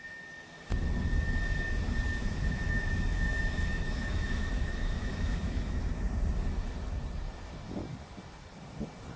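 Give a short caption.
Road and engine noise inside a moving vehicle.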